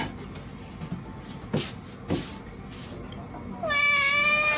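A domestic cat gives one long meow near the end, holding its pitch and dropping at the close. Two light knocks come about two seconds in.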